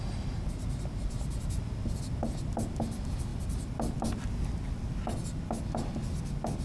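Dry-erase marker writing on a whiteboard: faint scratching strokes, with a string of short ticks as the tip meets the board from about two seconds in.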